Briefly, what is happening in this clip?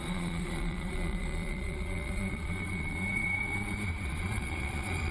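Race car engine at full racing speed, heard from inside the cockpit.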